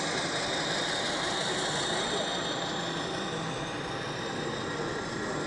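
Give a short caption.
A model train running on an exhibition layout, with a faint steady high whine, over the constant babble and bustle of a busy exhibition hall.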